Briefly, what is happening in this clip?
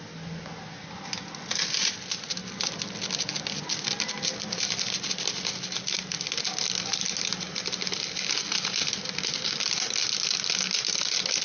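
Foil seasoning sachet crinkling as it is handled and shaken, with granules pattering onto the food in the pot.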